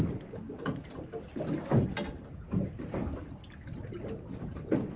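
Water lapping and slapping against the hull of a small drifting boat, with irregular knocks.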